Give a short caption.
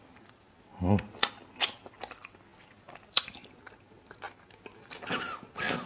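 Close-miked eating sounds of braised beef bone marrow: wet chewing, smacking and sucking with scattered sharp mouth clicks.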